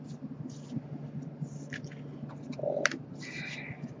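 Baseball trading cards being handled: small clicks and papery slides as cards are flipped through in the hands and set down on the table, with one sharper click about two and a half seconds in.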